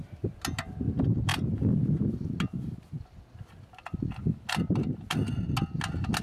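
Cartridges being thumbed one by one into an AR-15 magazine: a series of sharp metallic clicks as each 5.56 round snaps in under the feed lips, spaced out at first and quicker near the end.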